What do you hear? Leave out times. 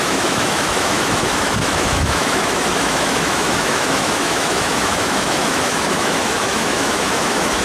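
Shallow stream running steadily over rocks.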